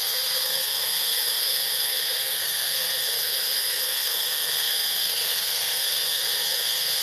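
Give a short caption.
Steady high-pitched drone of an insect chorus in tropical forest, holding a few shrill tones that drop out and come back now and then.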